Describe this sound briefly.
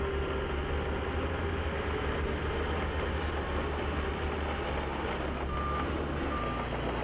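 Heavy diesel engines of a crawler bulldozer and a dump truck running steadily.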